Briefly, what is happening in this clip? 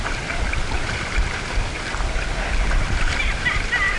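Water sloshing and splashing around an action camera strapped to a swimming dog's back, with a steady low rumble of water and wind on the microphone.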